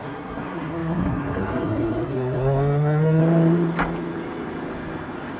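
A motor drone rising steadily in pitch for about three seconds, then dying away about three and a half seconds in, followed by a single sharp click.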